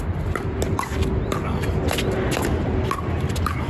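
Pickleball paddles striking the plastic ball in a quick rally, eight sharp pops about two a second, with wind rumble on the microphone underneath.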